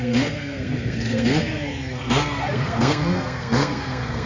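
Enduro dirt bike engines revving in repeated throttle blips, their pitch jumping up and dropping back roughly every second, with more than one bike running at once.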